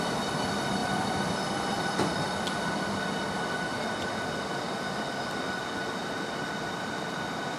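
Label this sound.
electric train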